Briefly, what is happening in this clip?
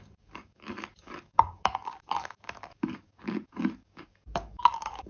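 A chunk of chalk being bitten and chewed: crisp crunches as pieces snap off, with gritty chewing between bites, over and over.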